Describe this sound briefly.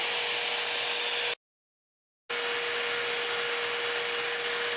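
Bissell Bolt Ion XRT cordless stick vacuum running at full power, a steady loud whir with a constant motor whine, as it is pushed over ceramic tile.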